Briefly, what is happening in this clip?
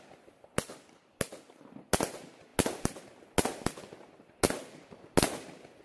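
A multi-shot consumer fireworks battery firing, a string of sharp bangs one after another.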